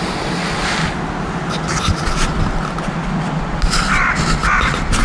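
Crows cawing several times over a faint low rumble, the calls coming thickest in the last second and a half before the sound cuts off suddenly.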